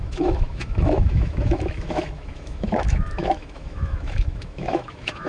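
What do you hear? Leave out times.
Plastic cups being scooped through thick fruit custard in a large aluminium pot.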